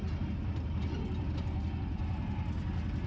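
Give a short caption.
Farm tractor's diesel engine running steadily under load, heard from inside the cab while it tows a finger-wheel hay rake.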